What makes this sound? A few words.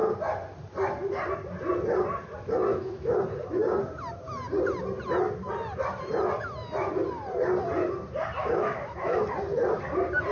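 puppy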